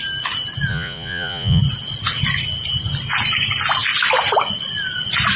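Water splashing in a few short bursts from about three seconds in, as a tilapia is struck and hooked on a pole rod and thrashes at the surface. A steady high-pitched buzz and a few faint chirps run underneath.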